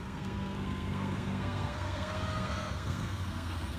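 Small classic car engine running at low revs as the car rolls slowly past, a steady low engine note.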